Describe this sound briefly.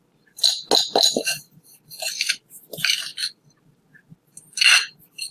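A utensil scraping and clinking against a glass mixing bowl in irregular short strokes as soft dough is scraped out.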